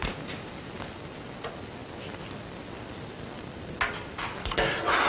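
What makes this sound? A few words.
pot and spoon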